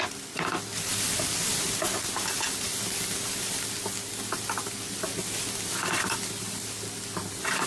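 Chopped liver and onions sizzling as they sauté in a pan, with a utensil clicking against the pan now and then as it is stirred.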